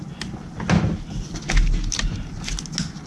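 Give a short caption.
Irregular clicks, knocks and rattles of plastic ignition-coil connectors and wiring harness being handled and worked loose with gloved hands.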